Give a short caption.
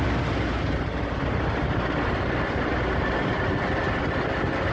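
Heavy truck diesel engine idling: a steady low hum under a haze of mechanical noise.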